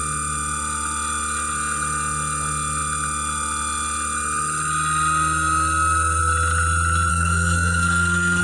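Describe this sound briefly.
Stepper motor with a 2.5-inch pulley running a slow speed ramp with no active damping.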